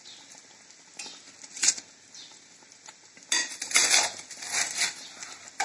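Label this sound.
spoon and pot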